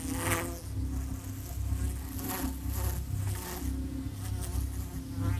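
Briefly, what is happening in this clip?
A steady low buzzing hum, insect-like, with a few brief louder sounds over it.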